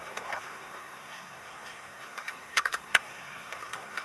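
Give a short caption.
Wet snow clumps landing on a parked car's windshield and body, heard from inside the car.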